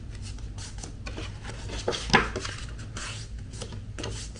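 Card stock being folded in half by hand along its scored line and creased flat: paper rustling with a few short taps and rubbing strokes, the sharpest about two seconds in.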